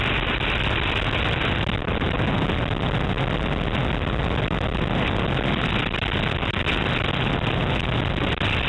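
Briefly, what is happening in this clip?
Loud, steady rush of freefall wind buffeting a helmet camera's microphone.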